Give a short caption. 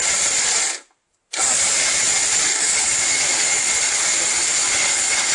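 Nova 1350-watt mixer grinder's motor running under load, grinding whole dried turmeric in its small steel jar, with a steady high whine over the grinding noise.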